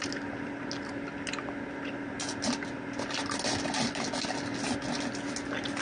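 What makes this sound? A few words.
chewing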